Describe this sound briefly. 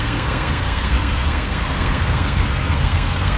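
Steady water hiss.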